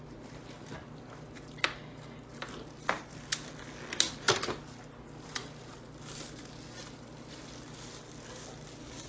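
Plastic wrap and parchment paper crinkling while a metal cake pan is turned over onto a glass platter, with several light knocks and clinks of pan against glass.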